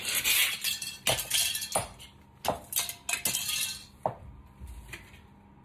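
Stiletto heels stepping on a tile floor and on crushed toy cars: a series of sharp clicks and cracks with pieces clinking, about one or two a second, thinning out after about four seconds.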